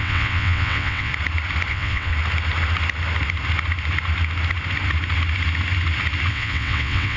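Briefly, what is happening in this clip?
A steady, loud engine running at an even speed, with a constant low hum and no revving or pauses.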